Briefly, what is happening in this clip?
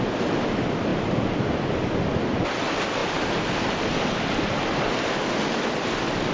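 Steady wash of ocean surf breaking on a coral reef, an even rushing noise.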